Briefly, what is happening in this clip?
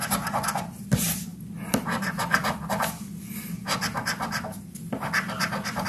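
A coin scratching the coating off a paper lottery scratch-off ticket in quick back-and-forth strokes, with several short pauses between spots.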